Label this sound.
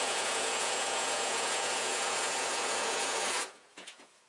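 bandsaw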